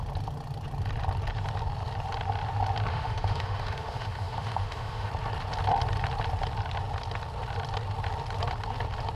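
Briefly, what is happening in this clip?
Mountain bike riding over rough concrete and dirt, heard from the bike itself: a steady low rumble of tyres and frame.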